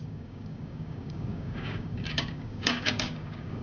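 Neodymium sphere magnets (Zen Magnets) clicking and snapping together as a cluster is handled. There is one sharp click just after the start, then a quick run of sharp clicks a little over two seconds in, the loudest near three seconds.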